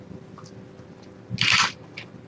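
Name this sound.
camera shutter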